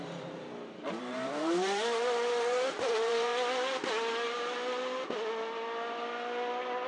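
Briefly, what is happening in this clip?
Open-wheel single-seater race car engine at high revs, dropping in pitch through quick downshifts as it brakes.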